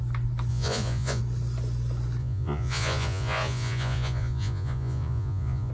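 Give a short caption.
Light taps, clicks and rustles of a plastic laminating pouch and small paper cards being handled and slid into place on a desk.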